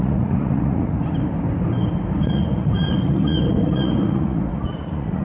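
A bird giving a run of short, high calls, about two a second, over a low background rumble that slowly fades. A single sharp click about halfway through.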